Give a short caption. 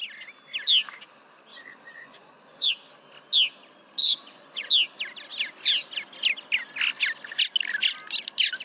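Several songbirds chirping and singing.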